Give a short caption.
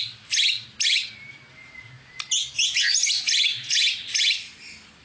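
White-rumped shama singing loudly in phrases with short pauses.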